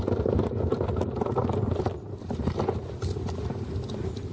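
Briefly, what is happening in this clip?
Footsteps and rustling handling noise from a person walking while carrying a handheld camera, with many small knocks and scuffs.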